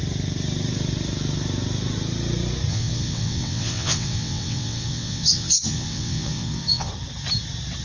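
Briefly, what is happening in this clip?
Outdoor ambience: a steady low rumble under a steady high hiss.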